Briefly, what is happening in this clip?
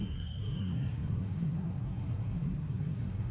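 Motorboat engine running steadily under way.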